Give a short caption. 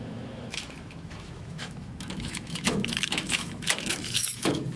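A bunch of keys jangling and clicking as a key is fitted into a doorknob lock and turned.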